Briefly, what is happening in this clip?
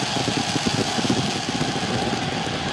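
Stadium crowd roaring, with a dense, continuous crackle of firecrackers going off in the stands.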